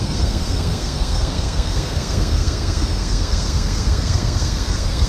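Insects chirring in an even, pulsing chorus, about three pulses a second, over a low rumble.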